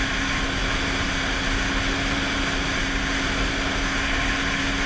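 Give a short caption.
Snowmobile engine running at a steady trail speed over a constant rushing noise.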